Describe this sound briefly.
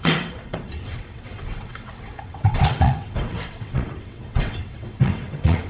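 Knocks, clinks and thunks of a saucepan and kitchen things being handled, a series of separate sharp sounds.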